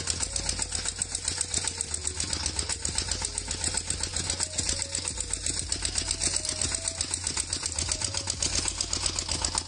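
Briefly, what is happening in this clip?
A motor running steadily, with a deep rumble, a fast even chatter and a faint whine that wavers up and down in pitch.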